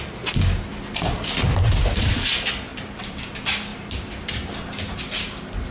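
Two Siberian huskies play-wrestling on a laminate floor: irregular clicks and scuffles of claws and paws, with heavier thumps about half a second and two seconds in.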